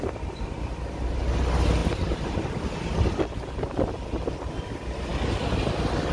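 Wind buffeting the microphone with a steady low rumble, over faint street traffic, with a couple of short knocks near the middle.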